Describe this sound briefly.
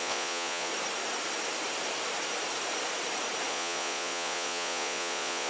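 Small waterfall pouring over rocks into a pool: a steady rush of water.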